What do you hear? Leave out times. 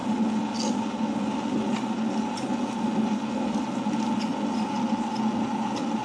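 Tabletop wet grinder running steadily, its stone rollers turning in the steel drum to grind soaked urad dal into idli batter.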